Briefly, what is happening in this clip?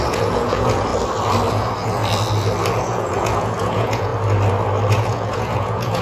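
HO-scale model train running past, its electric motor humming and the coach wheels clicking over the rail joints.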